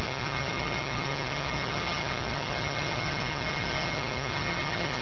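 Steady low electrical hum under an even hiss, with a faint thin high whine and no distinct events.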